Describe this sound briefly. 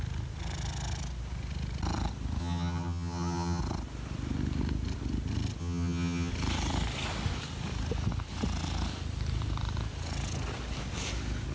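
Long-haired silver tabby cat purring steadily close to the microphone while being stroked, its low rumble swelling and easing with each breath, with intermittent soft rustling over it.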